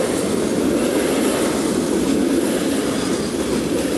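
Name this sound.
freight train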